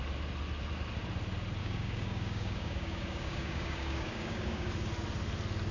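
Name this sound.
vehicle engine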